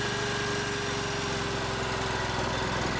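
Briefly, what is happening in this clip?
Subaru-engined portable generator running steadily under full electrical load on wood gas from a gasifier.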